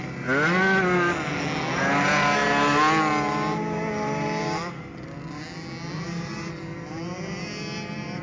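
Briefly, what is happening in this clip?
Several motocross race engines revving, overlapping, their pitch climbing and falling as they accelerate and shift.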